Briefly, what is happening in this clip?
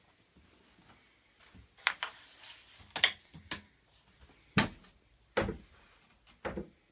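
Interior doors being handled: a run of separate knocks and thumps.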